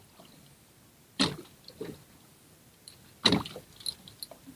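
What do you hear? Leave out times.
Water slapping against the hull of a small fishing boat at sea.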